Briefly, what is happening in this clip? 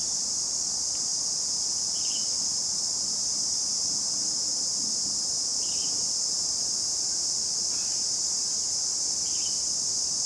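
Steady, high-pitched chorus of insects such as crickets.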